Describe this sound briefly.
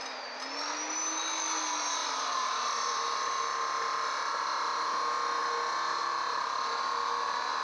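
Bosch abrasive cut-off saw running and cutting steel bar: a steady motor whine that sags in pitch as the wheel bites.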